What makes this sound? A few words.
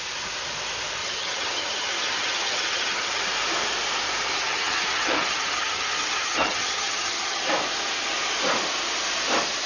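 steam locomotive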